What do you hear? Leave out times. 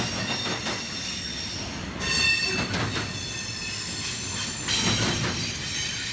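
Double-stack intermodal container train rolling past.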